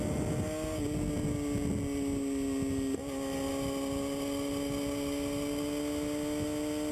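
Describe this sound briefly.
Motorcycle engine running hard on a ride, heard over heavy low rumble on the camera microphone. Its note holds fairly steady, rises and falls gently with the throttle and dips briefly a couple of times.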